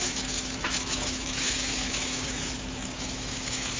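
Clear plastic toy packaging crinkling and rustling as it is handled, a continuous crackle over a steady low hum.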